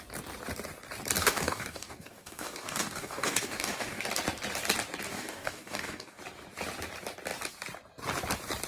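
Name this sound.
packaging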